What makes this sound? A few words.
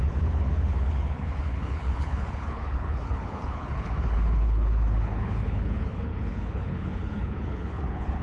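ambient rumble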